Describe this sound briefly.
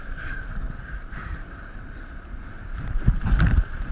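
Whitewater rapids rushing and splashing over the bow of an inflatable kayak, recorded right at the boat.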